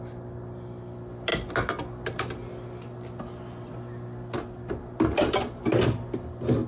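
Scattered clicks and knocks of metal parts handled by hand as a CNC router's spindle is pulled out of its mount and carried off. A few light taps about one and a half seconds in, then a busier run of clatter near the end, over a faint steady hum.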